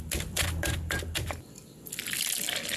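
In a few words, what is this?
mortar and pestle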